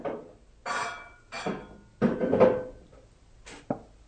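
A run of clinks and knocks from objects being handled, four or five short clatters with the loudest about two seconds in, then a single sharp click near the end.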